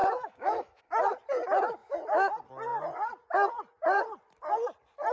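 A pack of hounds baying at a tree in a rapid run of short, ringing chop barks, about two a second and overlapping: the treed bark, the sign that the hounds have a bear up the tree.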